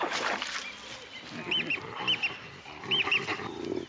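Baboons fighting over a kill: scuffling, then low grunts and growls. Short high arched calls, often in pairs, recur through the second half.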